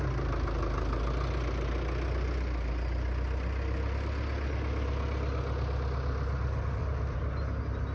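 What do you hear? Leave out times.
A farm machine's diesel engine running steadily throughout.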